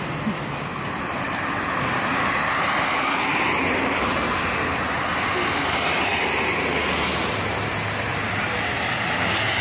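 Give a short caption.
Street traffic.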